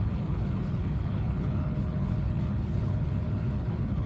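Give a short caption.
Cabin noise inside an Embraer 175 jet descending with flaps out: a steady, loud, low rumble of airflow and the wing-mounted turbofan engines, with faint steady whine tones above it.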